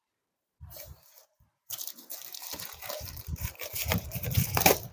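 Clear plastic accessory packaging crinkling and crackling as it is handled, starting about two seconds in after a faint rustle, with a sharper crackle near the end.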